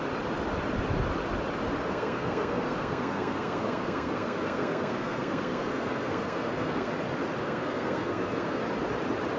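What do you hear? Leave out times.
Shallow rocky mountain stream rushing steadily over riffles and small cascades, an even, unbroken rush of water.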